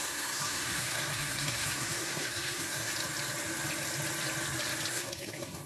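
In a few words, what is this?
water tap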